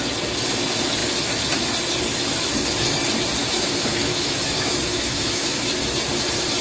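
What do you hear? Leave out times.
Kitchen tap running steadily into the sink.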